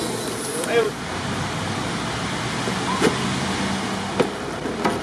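Steady mechanical running noise of worksite machinery, with a few light clicks and knocks from handling and a brief voice a little over half a second in.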